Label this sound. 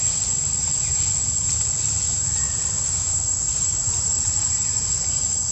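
insects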